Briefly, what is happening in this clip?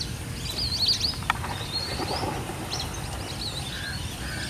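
A bird calling in short repeated notes.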